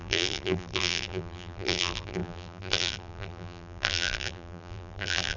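Hand socket ratchet tightening the last bolt of a rear differential brace: short bursts of rapid pawl clicks, about one a second, as the handle is swung back between pulls.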